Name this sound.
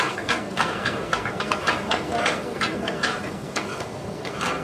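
spatulas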